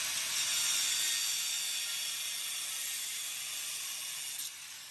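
Angle grinder grinding into the steel frame of a 1959 Cadillac, trimming it back for control-arm clearance: a steady, high-pitched grind. About four and a half seconds in it lets off and the disc spins down with a falling whine.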